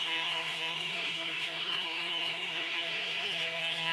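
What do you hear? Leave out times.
Benchtop thickness planer running, its motor a steady hum with several fixed tones.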